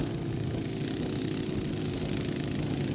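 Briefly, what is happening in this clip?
Quad bike engines running on the sand.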